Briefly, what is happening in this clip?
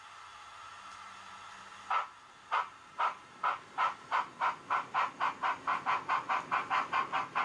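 OO gauge model BR Standard Class 9F steam locomotive's sound decoder playing through its small on-board speaker as it starts a train.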